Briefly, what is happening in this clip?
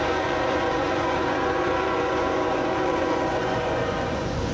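Union Pacific GE ES44AC (C45ACCTE) locomotive's multi-chime air horn sounding two long blasts, a short one and a final long one, the standard grade-crossing signal, over the rumble of the approaching diesel locomotives. After the last blast the locomotives pass and the steel wheels of double-stack intermodal well cars roll by steadily.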